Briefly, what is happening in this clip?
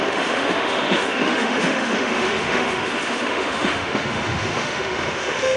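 Yellow Netherlands Railways electric multiple-unit train rolling past close by over the points, wheels clattering over rail joints with scattered clicks and faint squeals.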